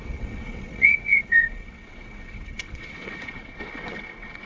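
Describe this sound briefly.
Mountain bike riding over a dirt trail with a low rumble.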